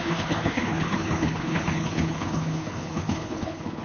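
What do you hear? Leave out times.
Ohmi Railway 800-series two-car electric train passing close by, its wheels clacking over rail joints with a steady hum.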